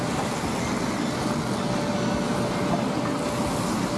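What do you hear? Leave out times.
Diesel engine and hydraulics of a long-reach demolition excavator running steadily as it works its crusher jaws on a warehouse wall.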